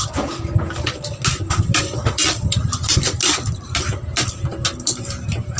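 Close-up eating sounds: chewing and lip smacking, with a spoon and fork clicking and scraping against a plate of rice in quick irregular clicks.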